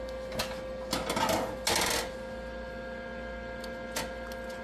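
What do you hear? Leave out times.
Light metallic clinks and rattles of the oven's wire racks as the jerky on them is handled.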